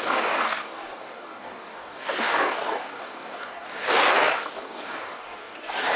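Kayak paddle strokes in water: four splashes about two seconds apart, the third the loudest.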